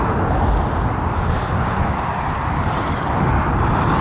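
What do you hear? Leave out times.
Steady outdoor background noise: an even hiss over a low, uneven rumble, with no distinct events.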